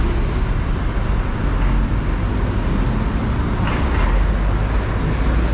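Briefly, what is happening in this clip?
Street traffic on a busy city avenue: cars and buses passing, a steady low rumble.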